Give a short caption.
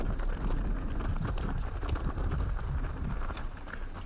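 Mountain bike riding down a rocky, gravelly trail, recorded from a bike-mounted action camera: wind buffeting the microphone over the crunch of tyres on loose stones and the rattle of the bike over rocks.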